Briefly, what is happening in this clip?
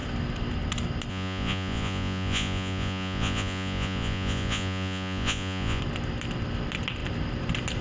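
Burning lumber in a wood fire crackling and popping.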